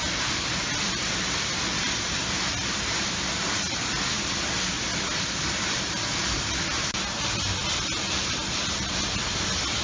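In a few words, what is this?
staple gun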